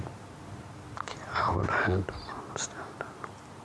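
A short stretch of soft, muttered speech, under the breath, about one and a half seconds in, with a few faint clicks of a computer mouse.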